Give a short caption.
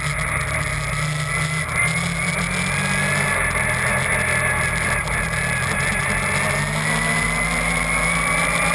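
Yamaha Nytro RTX SE snowmobile's four-stroke three-cylinder engine running at trail speed, heard close up from the rear bumper. Its pitch rises and falls several times as the throttle is let off and opened again, with a whine over the top.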